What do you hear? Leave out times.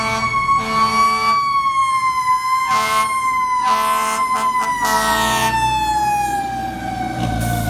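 Fire apparatus sirens: a fast warbling yelp.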